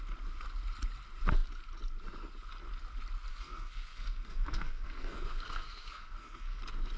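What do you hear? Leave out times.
Water sloshing and splashing against a stand-up paddleboard and paddle as it is paddled through a swell, with a steady low rumble of wind on the microphone.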